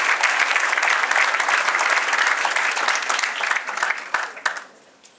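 Audience applauding, thinning to a few last scattered claps and stopping about five seconds in.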